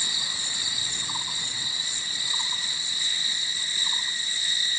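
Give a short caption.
Forest insects droning steadily at a high pitch.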